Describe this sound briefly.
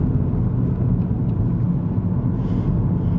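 Steady low rumble of a car driving along a road, engine and tyre noise heard from inside the cabin.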